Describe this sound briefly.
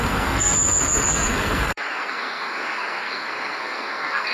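Nature ambience.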